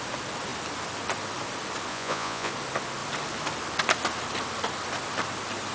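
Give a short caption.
Hooves of an Icelandic horse walking on frosty ground.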